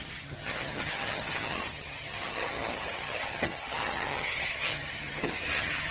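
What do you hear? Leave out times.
Carpet extraction wand drawn back and forth over Berber carpet.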